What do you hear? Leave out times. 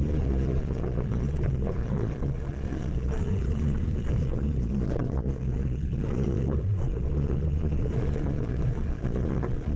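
Steady wind rumble on the microphone of a chest-mounted camera on a moving mountain bike, mixed with tyre noise on a dirt trail and scattered knocks and rattles from the bike over rough ground.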